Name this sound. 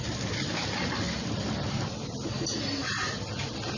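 kitchen utensils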